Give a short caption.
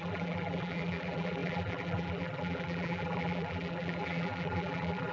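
John Deere 9560R articulated tractor's Cummins QSX15 six-cylinder diesel running steadily under load while it pulls a tillage disc through the field, with a steady thin whine over the engine.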